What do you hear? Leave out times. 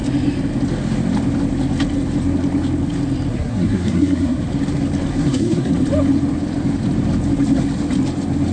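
Small boat's engine running steadily, a low, even drone, with wind and water noise over it.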